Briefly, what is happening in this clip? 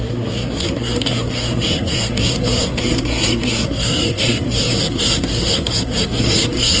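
Sandpaper rubbed back and forth by hand over painted wood, a steady run of scratchy strokes wearing the paint back to distress the finish.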